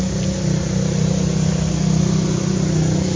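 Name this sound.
vehicle engine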